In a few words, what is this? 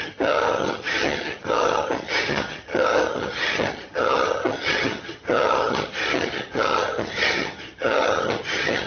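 breathing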